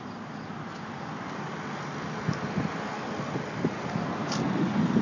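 Road traffic noise: a vehicle passing along the street, a steady rushing that grows louder toward the end.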